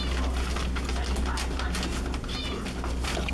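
Yorkshire terrier puppies, five weeks old, give short high-pitched squeaks twice, near the start and about two and a half seconds in, over scattered rustling and scratching on newspaper.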